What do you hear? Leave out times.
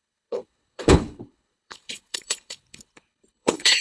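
Tyre-change tools at a car wheel.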